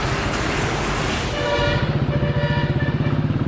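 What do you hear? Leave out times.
Motorcycle engine running under way, with a rapid, even pulsing.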